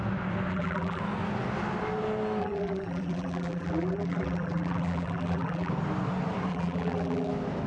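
Classic sports cars running past one after another on a race circuit straight, engines under power. Their notes keep overlapping, each sliding down in pitch as a car goes by.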